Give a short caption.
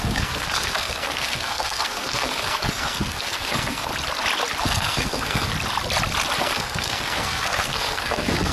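Wind buffeting the microphone in strong gusts, over choppy water splashing against the hull of a surfski being paddled hard, with paddle-blade splashes.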